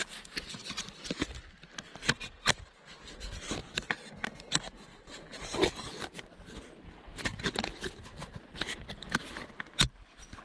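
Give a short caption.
Handling noise from a handheld camera: irregular knocks, rubs and scrapes of a gloved hand and clothing against the microphone.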